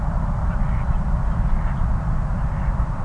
Moorlinse, Berlin Buch - near the pond, ambience
07:19 Moorlinse, Berlin Buch
Deutschland, December 2020